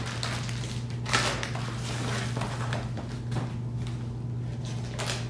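Soft rustling and crinkling of a diamond painting canvas and its clear plastic cover film as it is smoothed flat by hand, with two slightly louder rustles, about a second in and near the end. A low steady hum runs underneath.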